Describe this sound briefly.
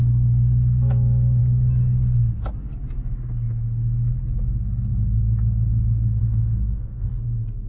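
Pickup truck driving on a rough dirt road, heard from inside the cab.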